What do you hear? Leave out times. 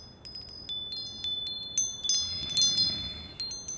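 Delicate high chime tones struck one after another and ringing on, overlapping like wind chimes.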